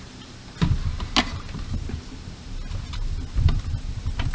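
Light clicks and knocks of hands handling equipment on a workbench. They start about half a second in, the sharpest about a second in, with dull bumps near the end.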